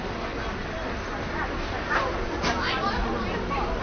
erkrath, markt
project: social ambiences/ listen to the people - in & outdoor nearfield recordings